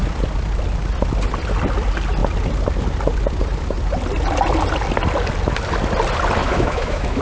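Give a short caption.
Sea water washing and trickling among weed-covered rocks at the shoreline as the tide comes in, with a steady low rumble beneath and small scattered ticks and splashes.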